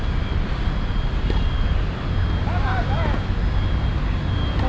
東英公園網球場, East Dist., Taichung City - Next to the tennis court
Next to the tennis court, Traffic sound, Binaural recordings, Sony PCM D100+ Soundman OKM II
East District, Taichung City, Taiwan, 1 November 2017, 16:35